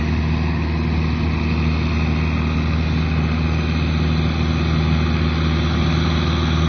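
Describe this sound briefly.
Kubota M6040 SU tractor's diesel engine running steadily as it pulls a rear rotary tiller through wet rice stubble, growing gradually louder as the tractor draws closer.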